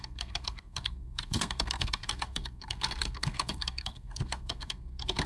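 Computer keyboard typing: a quick, irregular run of key clicks that stops suddenly near the end.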